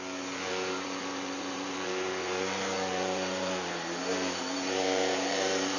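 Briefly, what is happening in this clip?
Upright vacuum cleaner running steadily, its motor giving a constant hum with a steady whine.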